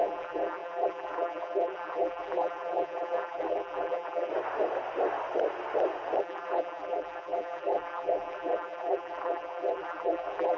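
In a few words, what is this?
pulse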